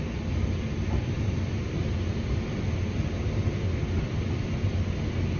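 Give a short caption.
Claas Lexion 8600 combine running steadily while harvesting corn, an even low drone heard from inside the cab.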